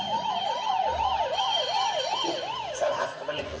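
A person imitating an ambulance siren with the voice, a 'dee-dee-dee' wail warbling up and down about three times a second. It breaks off about three seconds in.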